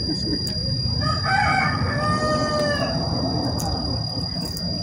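A rooster crowing in the distance, one faint drawn-out crow starting about a second in and lasting about two seconds.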